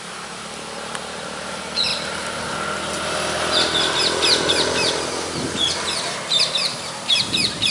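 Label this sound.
bird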